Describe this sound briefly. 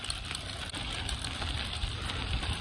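Wind buffeting the microphone.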